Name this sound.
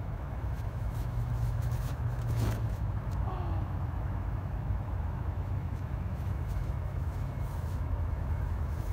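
ambience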